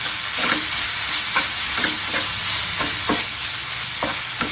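Spatula stirring and scraping tomatoes, onions and chilli powder sautéing in oil in a nonstick pan: a steady sizzle with short scraping strokes about twice a second.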